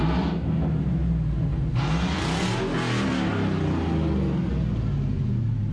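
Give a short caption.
Engine of a straight-piped GMC Sierra pickup, exhaust cut with no muffler, running loud.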